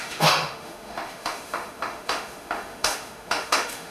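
Chalk on a chalkboard: a louder knock about half a second in, then a quick run of short taps and scratches as a number is written.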